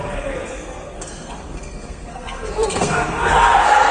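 Volleyball being struck and hitting the court, the sharp smacks echoing in a large indoor hall. About three seconds in, loud shouting from the players rises.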